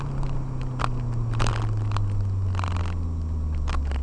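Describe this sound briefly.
Car engine heard from inside the cabin under hard acceleration.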